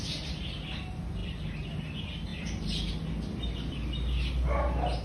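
Birds chirping in the background, short scattered calls over a low steady hum that grows louder near the end.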